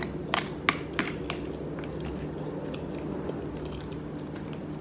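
A person chewing a mouthful of shrimp and rice, with a few wet clicks in the first second and a half, over a low steady hum.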